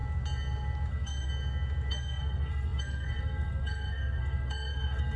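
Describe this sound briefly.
CN freight train led by a GE C40-8M and an EMD SD40-2W diesel locomotive approaching, its horn held in one long steady blast.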